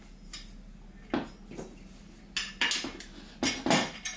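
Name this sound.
chair caster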